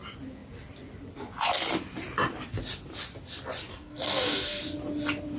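A crisp fuchka (pani puri) shell being bitten and crunched in the mouth, a loud crunch about one and a half seconds in with a sharp crack right after, then quieter chewing.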